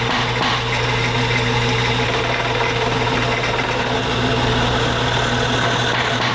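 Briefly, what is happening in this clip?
Bandsaw running with a steady motor hum while its blade cuts a tenon in a thick hardwood workbench part held in a tenoning jig.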